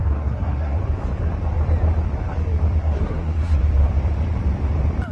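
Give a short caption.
Wind buffeting the phone's microphone on the deck of a moving river ferry.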